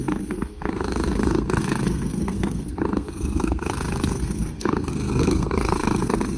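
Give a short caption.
A cat purring steadily close to the microphone.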